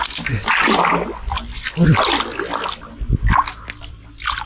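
Small splashes and drips of swamp water with a few sharp clicks and low thuds. A thin high steady whine comes in about four seconds in.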